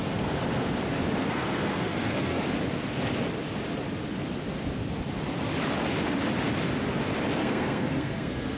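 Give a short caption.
Ocean waves breaking on a shore.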